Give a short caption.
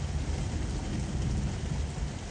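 Steady rain of a thunderstorm.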